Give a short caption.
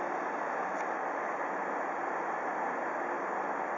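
DR Class 23.10 steam locomotive standing with steam hissing from around its cylinders: a steady, unbroken rushing noise with no exhaust beats.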